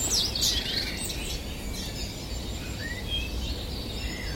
We are sleeping outside, in the garden of an abandoned house, partially destroyed because of a large collapse into the underground mine. Before waking up, I recorded the dawn chorus. At the end of the recording, the clock is ringing, it's time to wake up.
Saint-Martin-le-Vinoux, France, 30 March